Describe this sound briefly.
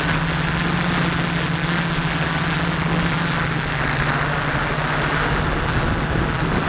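Hexcopter's six electric motors and propellers droning steadily in flight: a constant low hum over a broad rushing noise.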